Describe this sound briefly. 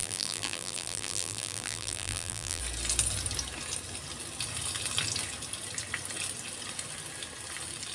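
Wonton-wrapped banana rolls frying in shallow oil over low heat: a steady crackling sizzle.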